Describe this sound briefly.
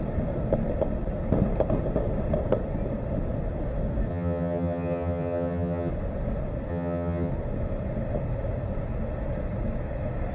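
Distant fireworks going off, heard as scattered sharp pops and bangs over a steady low rumble.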